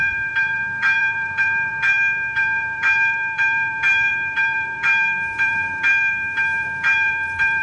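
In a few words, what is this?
crossing bell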